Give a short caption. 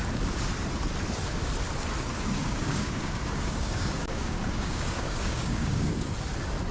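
Wind buffeting the action camera's microphone, mixed with water rushing past a windsurfing board under sail, as a loud steady rushing.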